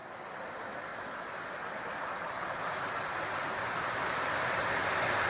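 An approaching train's rushing noise, growing steadily louder as it comes on at speed.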